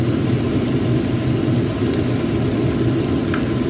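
Tomato sauce simmering in a frying pan, a steady low rumble and hiss, with a couple of small pops near the end.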